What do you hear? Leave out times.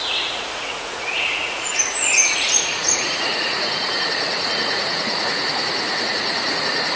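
Outdoor ambience: a steady rush of water from a rock waterfall spilling into a pool.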